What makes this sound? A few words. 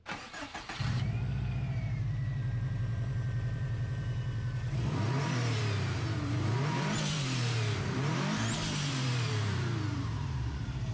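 car engine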